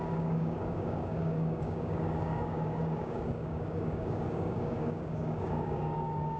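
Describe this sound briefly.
Duewag B80D light-rail car under way: a steady rumble of wheels on rail with whining tones from the drive.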